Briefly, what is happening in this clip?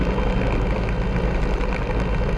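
Bell 412 helicopter's twin turbine engines and main rotor running steadily, heard from a camera mounted on its tail boom, a loud constant sound with several steady whining tones over a heavy low rumble.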